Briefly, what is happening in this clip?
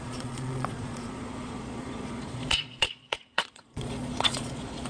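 Sharp wooden knocks and cracks as a stick is split into kindling with a knife on a tree stump.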